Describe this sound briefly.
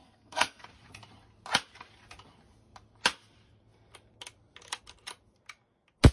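Benjamin 397S multi-pump air rifle being pumped.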